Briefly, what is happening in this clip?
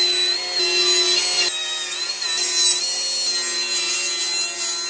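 Table saw ripping pine boards: a steady high whine over the cutting noise.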